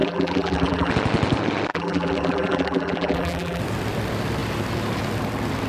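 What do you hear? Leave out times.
Replica WW1 fighter's aero engine running steadily, with short bursts of rapid machine-gun fire several times.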